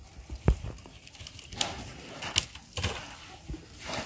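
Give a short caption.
Elephants bathing in a muddy waterhole.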